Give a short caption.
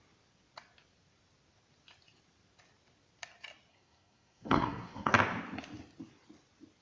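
Clicks and scrapes of hands and a screwdriver working on a Honda distributor as its rotor is unscrewed and pulled off the shaft.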